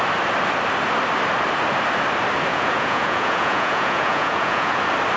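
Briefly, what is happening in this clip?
RD-0124MS four-chamber kerosene–liquid-oxygen rocket engine in a hot-fire test.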